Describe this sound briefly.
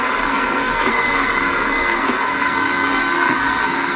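Zebra GK420d direct thermal label printer printing a continuous run of labels.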